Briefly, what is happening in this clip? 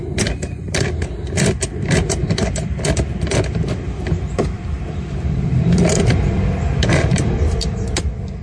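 Small metal parts clicking and tapping: terminal bolts, nuts and clips being handled on a scooter battery's terminals, in a quick irregular run of light clicks.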